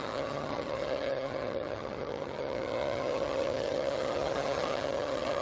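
Distant GP2 race cars' V8 engines running on the circuit. Several engine notes overlap into one steady drone, its pitch drifting slowly up and down.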